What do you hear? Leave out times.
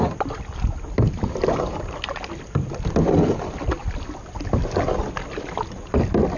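Paddle strokes from a plastic sit-on-top kayak.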